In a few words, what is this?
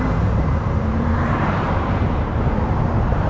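car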